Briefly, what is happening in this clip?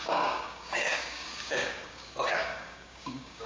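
A man's throat sounds as a mouthful of dry, crunchy bird food won't go down.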